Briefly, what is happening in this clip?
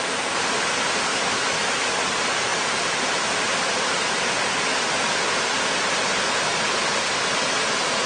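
Steady rush of water from the cascades of Erawan Falls, a dense even roar.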